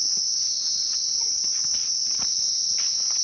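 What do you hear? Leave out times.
Steady, high-pitched insect chorus from the surrounding forest, unbroken throughout.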